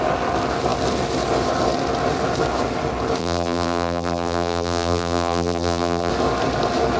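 Rockler 1250 CFM wall-mount dust collector running at a steady hum, sucking sawdust, wood chips and bits of plastic through its hose into a Super Dust Deputy cyclone separator, with debris hissing and ticking through the hose.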